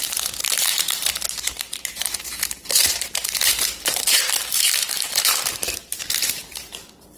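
Foil wrapper of a 2021-22 Upper Deck Series Two hockey card pack being torn open and crinkled by hand: a dense, irregular crackling that dies away about six and a half seconds in.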